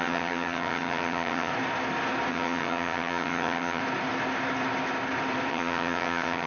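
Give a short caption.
Steady mechanical hum of running shop machinery, a constant low tone with a higher whine over an even noise.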